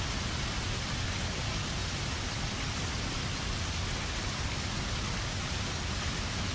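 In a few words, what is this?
noise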